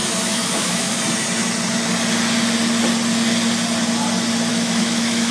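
Neato Robotics robot vacuum running across a hardwood floor: the steady whir of its suction fan and brush motor, with one constant low hum.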